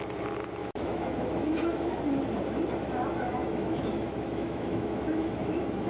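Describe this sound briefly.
Cabin noise of a diesel railcar under way.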